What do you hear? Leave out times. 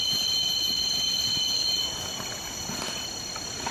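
Cicadas droning in steady high tones.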